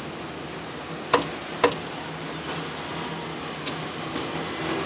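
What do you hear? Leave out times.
Cleaver chopping meat on a thick wooden chopping block.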